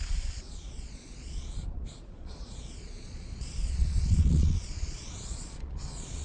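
Aerosol spray paint can hissing in long strokes, the hiss shifting in tone as the can sweeps across the wall. It stops for a moment about one and a half seconds in and again near the end. A low rumble swells about four and a half seconds in.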